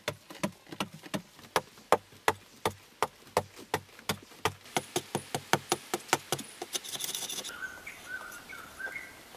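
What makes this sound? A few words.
digging tool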